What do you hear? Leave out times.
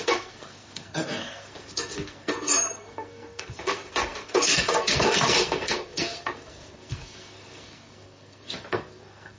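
A 12-volt four-wheeler (ATV) winch motor runs with a steady whine while lowering a hung wolf carcass.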